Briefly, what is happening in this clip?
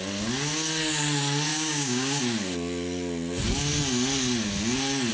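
Chainsaw running as it cuts wood, the engine revving up and dropping back over and over.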